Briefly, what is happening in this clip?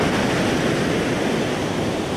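Sea waves breaking and washing onto the shore, rising and falling in slow surges.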